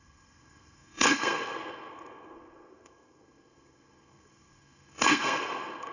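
Two shots from a black-powder cap-and-ball revolver, a Pietta 1863 Remington pocket revolver, about four seconds apart, each a sharp crack followed by a fading echo.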